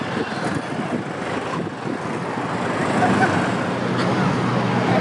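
Jet airliner engine noise, a steady rumble with a low hum that builds steadily louder.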